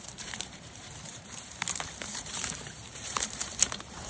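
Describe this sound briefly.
Fern fronds and undergrowth rustling and crackling in irregular bursts as plants are pushed aside and picked.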